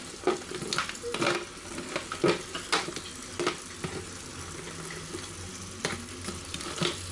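Tap water running into a stainless steel sink holding live mud crabs, with frequent sharp clicks and scrapes of hard shell against the steel.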